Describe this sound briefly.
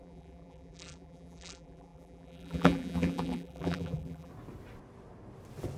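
A chair being pulled up and sat in.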